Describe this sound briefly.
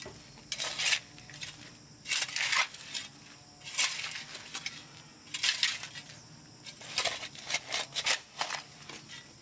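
Brick-laying work.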